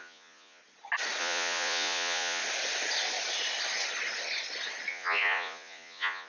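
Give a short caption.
Two clinks.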